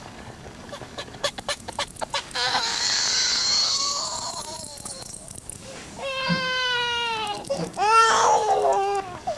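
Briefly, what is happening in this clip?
Infant crying in repeated wailing cries that rise and fall in pitch.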